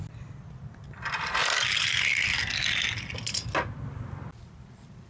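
Wooden toy train engine rolling and rattling along a toy track for about two seconds, followed by two sharp clicks.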